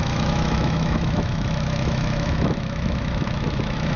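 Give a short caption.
Off-road vehicle engine running steadily at low trail speed: a continuous low drone whose pitch rises and falls slightly.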